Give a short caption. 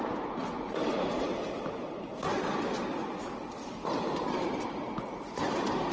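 Tennis rally.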